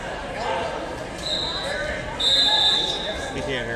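A wrestling referee's whistle blown twice, a short blast and then a longer, louder one, over the murmur of voices in a gym.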